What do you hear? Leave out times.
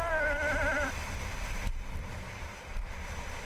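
Wind buffeting a helmet camera's microphone while a mountain bike's tyres roll down a gravel fire road, a steady low rumble.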